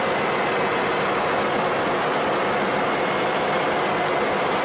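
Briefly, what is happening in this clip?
Engine-room machinery of a VLCC crude oil tanker running steadily: a loud, unbroken mechanical din with a few steady tones held through it.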